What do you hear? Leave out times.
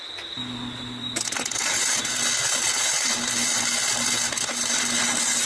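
Electric arc welding on steel.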